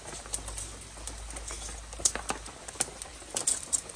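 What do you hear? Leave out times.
Irregular light clicks and clinks of metal tongs and a wire grill rack being handled and set down over a wood-fired cooking stove.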